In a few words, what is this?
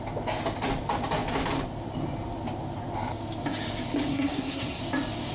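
frying meat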